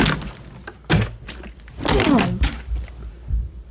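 Plastic water bottles knocked and handled, giving a series of sharp knocks and crackles. The loudest comes at the start and a cluster follows about two seconds in.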